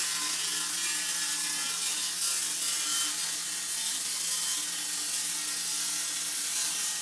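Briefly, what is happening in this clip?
200 W handheld laser cleaner stripping rust from a steel beam.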